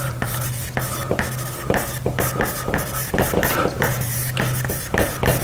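Chalk writing on a blackboard: a string of faint, irregular taps and short scratches as letters are written. A low steady hum sits underneath.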